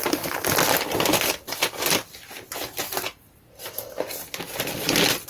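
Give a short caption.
Plastic packaging crinkling and rustling as it is handled, in irregular bursts.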